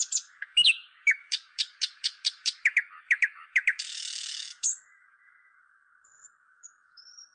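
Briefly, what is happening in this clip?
Nightingale singing.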